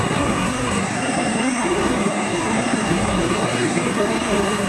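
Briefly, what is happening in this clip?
JR West 583-series electric train standing at the platform with its on-board equipment running: a steady hum and whir.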